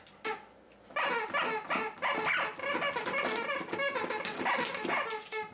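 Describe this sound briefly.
Rubber chicken squeaky toy squawking over and over as a small dog chews and squeezes it in its mouth, in long runs of rapid squeaks broken by short pauses.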